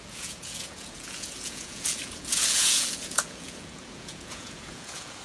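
Footsteps and phone-handling noise of someone walking down concrete steps onto grass, with a brief hiss about two and a half seconds in and a sharp click just after.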